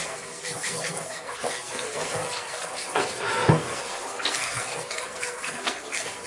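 Water from a handheld shower head spraying into a plastic container, rinsing it out, with splashing and small knocks on the plastic. One sharper knock about three and a half seconds in, and the sound cuts off abruptly just before the end.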